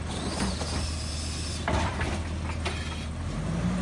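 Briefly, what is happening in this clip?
Automated side-loader garbage truck running at low speed, its engine revving up and easing off several times as it moves between carts, with air-brake hiss and scattered clanks.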